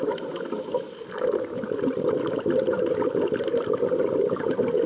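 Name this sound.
water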